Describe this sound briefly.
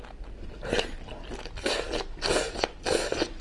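Close-miked eating of spicy boneless chicken feet.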